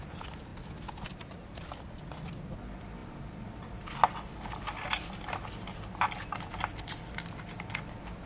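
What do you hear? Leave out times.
Gateron Yellow mechanical key switches with number-pad keycaps in a walnut case, pressed in quick, uneven runs of key clacks.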